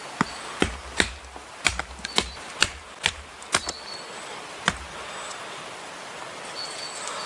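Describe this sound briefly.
Small hatchet chopping a decayed, punky ash stick into small pieces on a wooden chopping stump.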